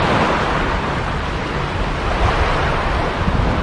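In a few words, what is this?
ocean waves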